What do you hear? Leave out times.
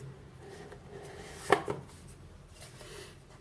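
A rigid cardboard box being handled, slid out of its paper sleeve and its lid lifted off. Faint rubbing and light clicks.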